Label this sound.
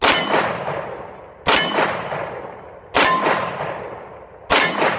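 pistol shots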